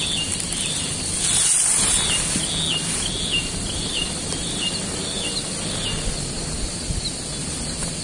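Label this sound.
animal call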